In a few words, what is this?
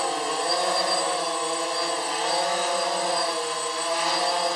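quadcopter drone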